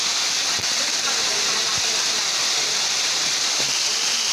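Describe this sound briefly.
Small waterfall pouring over rock into a pool: a steady rushing of water with faint voices underneath.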